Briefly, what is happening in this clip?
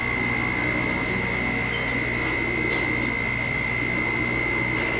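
Room tone: a steady high-pitched electrical whine over a low hum, with a couple of faint clicks.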